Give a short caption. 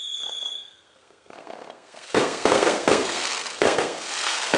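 Aerial fireworks launching and bursting.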